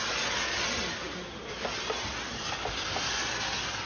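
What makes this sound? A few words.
fogger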